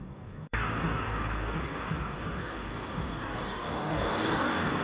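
City street traffic with a tram approaching on its track: a steady rushing noise with a faint high whine, cutting in abruptly about a second in.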